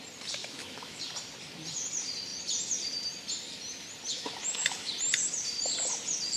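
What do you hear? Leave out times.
Small birds singing in quick runs of high, sweeping chirps, with a few sharp clicks among them.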